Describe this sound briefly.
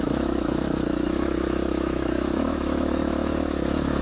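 Dirt bike engine running steadily, its pitch wavering a little as the throttle changes.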